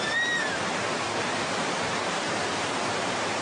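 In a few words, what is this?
animal calls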